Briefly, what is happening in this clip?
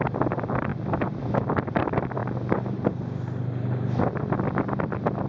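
Tow boat's engine running steadily under way, a continuous low drone, with wind buffeting the microphone and rushing water.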